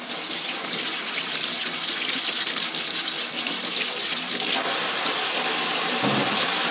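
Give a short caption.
Tap water running from a spray aerator into a stainless steel sink while hands rinse and rub salted duck egg yolks under the stream.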